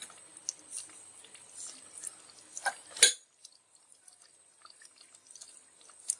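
Egg korma curry simmering in a pot, faint bubbling and spitting with scattered small clicks. About three seconds in come two sharp clicks less than half a second apart, the second one loud; after that the simmering goes fainter.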